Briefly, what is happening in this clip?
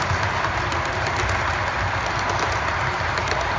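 Model railroad freight cars rolling past on the track.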